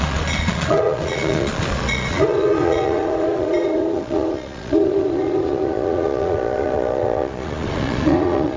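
Locomotive multi-chime air horn sounding several blasts over the rumble and clickety-clack of a passing train. After a brief blast about half a second in come two long blasts, a short one and a long one near the end: the long-long-short-long grade-crossing signal.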